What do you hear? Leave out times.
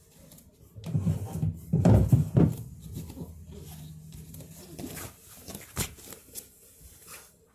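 Rustling and knocking of things being moved and handled, in irregular bursts.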